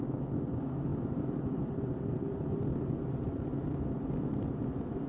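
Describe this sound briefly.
Steady road and engine noise heard inside the cabin of a car cruising along a highway, a low even hum with no change in pace.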